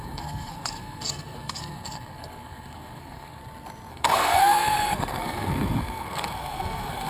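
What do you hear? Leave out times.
Brushless electric motor and drivetrain of an Axial EXO RC buggy (Tekin RX8 ESC, 4600 kV four-pole motor on a 3S battery) whining, its pitch rising and falling as the throttle is punched and released.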